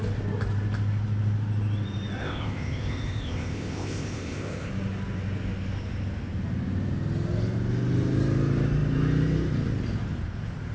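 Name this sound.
vehicle engine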